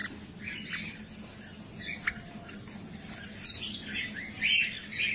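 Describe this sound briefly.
Caged finches, Gouldian finches among them, chirping: many short, repeated calls.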